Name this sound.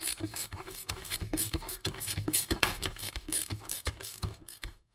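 ratchet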